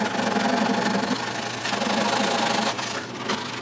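Hand flush-trim saw cutting off eastern red cedar plugs flush with a western red cedar board, a quick back-and-forth rasping of short saw strokes that pauses briefly about three seconds in.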